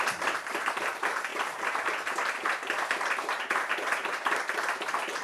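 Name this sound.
applause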